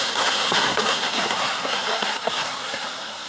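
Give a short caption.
Plastic sleds sliding over crusty snow.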